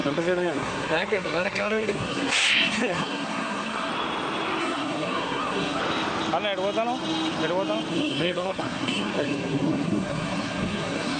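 Street traffic noise under people talking, with a short, sharp, loud burst of noise about two and a half seconds in.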